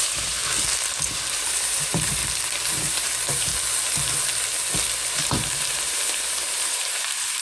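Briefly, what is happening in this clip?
Raw rice with sliced sausage and chopped bell peppers, onion and celery sizzling in a stainless steel pot, stirred constantly with a wooden spoon that scrapes and clicks against the pot. The rice is being cooked dry before broth goes in and is kept moving so it does not burn.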